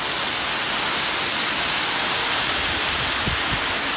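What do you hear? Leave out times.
Steady rushing hiss of a fountain jet spraying and splashing into a pond.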